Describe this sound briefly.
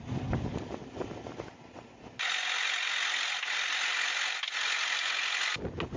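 Car tyre rolling slowly over a plastic drink bottle, crunching and crackling against the asphalt with a low rumble.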